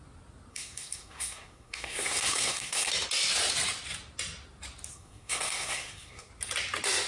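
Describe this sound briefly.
Steel tape measure being pulled out and let back in.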